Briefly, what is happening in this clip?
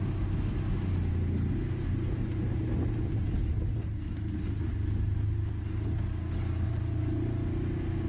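Side-by-side UTV's engine running steadily while driving a rough dirt trail, heard from inside the open cab.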